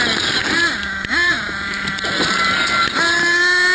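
Nitro RC buggy's small two-stroke .21 engine revving: its pitch swings up and down, then holds high and steady for about a second and a half near the end as it runs at speed.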